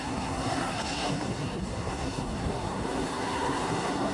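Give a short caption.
Boeing 737-800's twin CFM56 turbofan engines running steadily on the runway: a loud, even jet roar and hiss.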